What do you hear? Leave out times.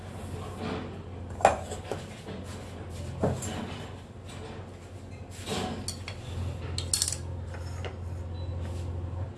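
Kitchen dishes and utensils clinking and knocking as they are handled: a handful of scattered sharp knocks.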